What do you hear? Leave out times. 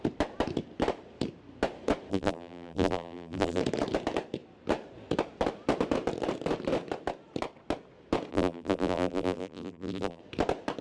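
Aerial fireworks bursting in a continuous barrage.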